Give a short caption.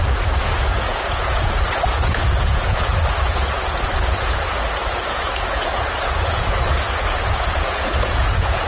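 Shallow river running over stones: a steady rush of water, under a low, uneven rumble.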